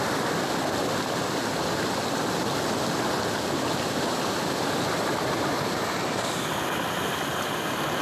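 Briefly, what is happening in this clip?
Floodwater from a full reservoir pouring over a small dam's spillway and cascading into white water below it.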